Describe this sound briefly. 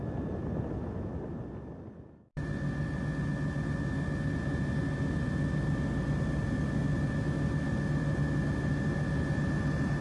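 Helicopter heard from inside the cabin: engine and rotor running steadily, a low drone under a steady high whine.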